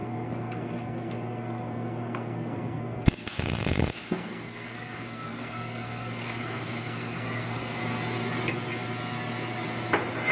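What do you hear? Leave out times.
MIG welder tack-welding rolled carbon-steel duct segments of a 90° elbow together, a few short crackling bursts, with clanks of the steel pieces being handled between them, over a steady machine hum.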